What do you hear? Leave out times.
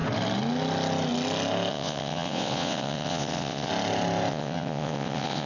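Lifted mud trucks' engines revving hard while churning through a mud pit, the pitch rising and falling again and again.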